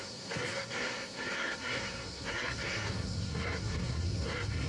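A man breathing heavily through an open mouth, one loud breath roughly every second. A low rumble sets in about three seconds in.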